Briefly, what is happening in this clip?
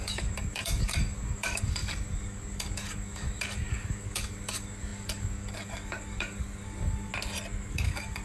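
Irregular sharp clicks and clinks of kitchenware being handled, coming in small clusters, over a steady faint hum.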